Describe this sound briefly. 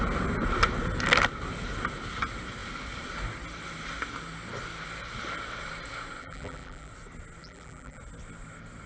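Jet ski engine running under way, with water rushing against the hull.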